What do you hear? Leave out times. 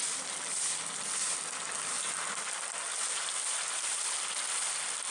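Batter-coated susiyam balls deep-frying in hot oil: a steady sizzle with some crackling.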